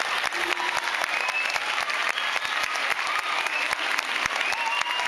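Large audience clapping steadily, with high shouts and cheers rising over the clapping.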